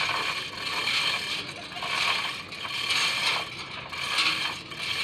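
Manual chain hoist being hauled hand over hand to lift a line-array speaker stack up a truss tower. The chain rattles and clicks through the block in swells about once a second.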